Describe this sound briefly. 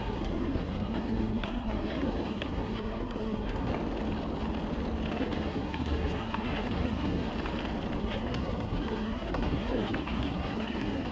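Riding noise on a trail: wind rushing over the microphone and tyre rumble, a steady rush with a constant low hum underneath.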